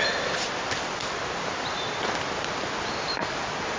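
Soft handling sounds from a thin groundsheet and kit being smoothed and shifted on grass: a few light rustles and small ticks, with one sharp click about three seconds in.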